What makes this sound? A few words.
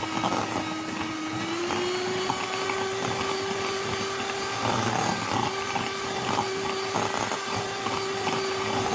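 hand mixer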